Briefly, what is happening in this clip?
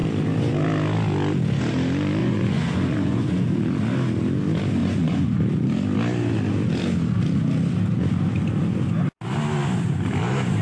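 Several dirt bike engines revving hard and unevenly, the pitch rising and falling, as they climb a steep dirt slope.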